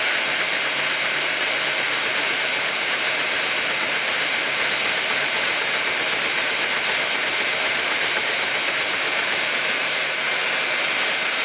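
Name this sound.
valve seat cutter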